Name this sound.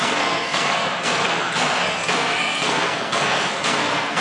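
crowd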